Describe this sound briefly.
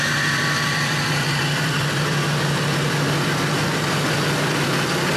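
Duramax 6.6 L V8 turbodiesel pickup engine idling steadily: an even low drone with a hiss over it, unchanging throughout.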